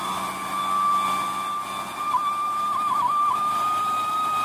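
Loaded dump truck's engine running under load in mud, with a steady high-pitched whine over the engine noise; the whine dips briefly a few times a little past the middle.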